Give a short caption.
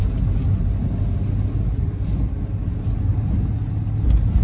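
Car driving on a wet road, heard from inside the cabin: a steady low rumble of engine and road noise.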